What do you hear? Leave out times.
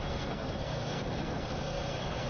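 Steady engine drone at an even level, with a strong low hum and a few held higher tones.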